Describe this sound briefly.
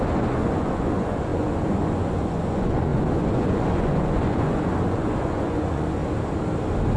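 General Motors factory floor ambience.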